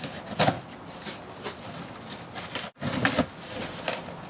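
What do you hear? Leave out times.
Cardboard box being opened by hand: a box cutter slicing and scraping along the packing tape, with tape tearing and cardboard flaps rubbing and rustling as irregular short scrapes and clicks.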